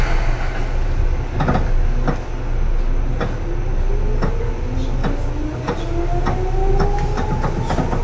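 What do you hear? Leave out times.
Seibu 2000 series electric train heard from inside the car, pulling away and accelerating.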